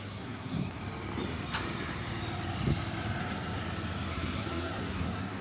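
Road traffic: motorcycle and scooter engines going by over a steady low rumble, with one sharp click about one and a half seconds in.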